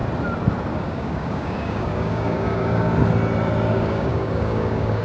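A small motorboat engine running steadily, coming up about one and a half seconds in, loudest in the middle and easing off near the end, over a steady rush of wind and outdoor noise. A single short knock just under half a second in.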